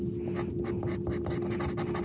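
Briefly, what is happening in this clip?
Pink plastic scratcher tool scraping the coating off a paper scratch-off lottery ticket in many short, quick strokes, with a steady hum underneath.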